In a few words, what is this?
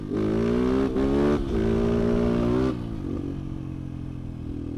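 motorcycle engine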